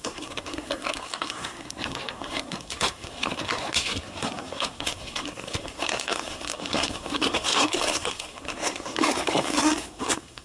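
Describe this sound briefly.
Thin-walled plastic water bottle crinkling and crackling.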